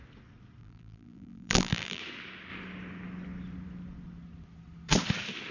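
Two shots from a suppressed AR-15 in .223 Wylde, about three and a half seconds apart. Each crack is followed at once by a second short crack and a long fading echo.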